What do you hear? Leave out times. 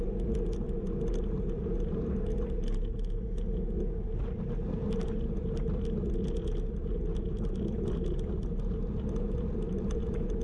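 Steady wind rush over the microphone of a bike-mounted camera, mixed with road-bike tyres rolling on asphalt at about 37 km/h, with scattered light rattles from the bike.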